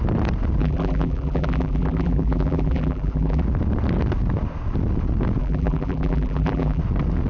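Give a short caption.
Heavy wind buffeting on the action camera's microphone as a motorcycle rides down the road, with the bike running underneath. The rush stays loud and steady, with many short sharp ticks scattered through it.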